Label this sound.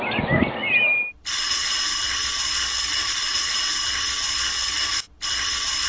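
school bell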